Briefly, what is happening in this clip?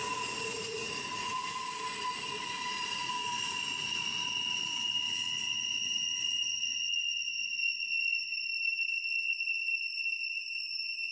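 Wheels of a passing CSX double-stack intermodal train squealing on a curve.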